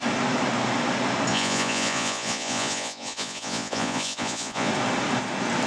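A small piece of meat frying in hot oil in a stainless steel skillet, a steady crackling sizzle that starts suddenly just after the beginning and eases briefly a couple of times in the middle.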